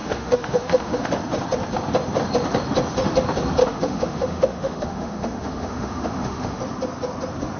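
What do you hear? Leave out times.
Running noise of a 15-inch-gauge miniature railway train, first heard from an open coach on the move. After a cut.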